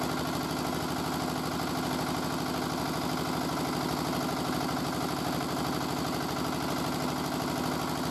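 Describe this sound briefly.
Petter AVA1 single-cylinder air-cooled diesel engine running steadily at constant speed, belt-driving a Dale Panther 3 kW generator.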